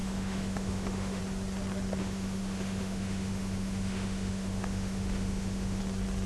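Steady low electrical hum with faint hiss and a few faint ticks: background noise of an old film soundtrack, with no distinct sound event.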